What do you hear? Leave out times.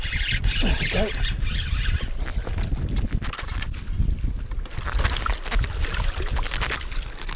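Wind buffeting the microphone as a steady low rumble.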